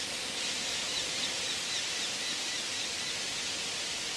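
Steady rush of wind through the trees, with a small bird repeating short, falling high chirps about three times a second.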